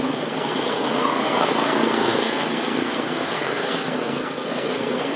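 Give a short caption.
Steady outdoor background noise.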